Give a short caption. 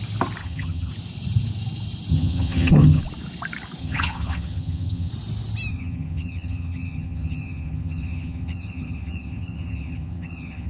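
Kayak paddling on calm water: small drips and splashes from the paddle.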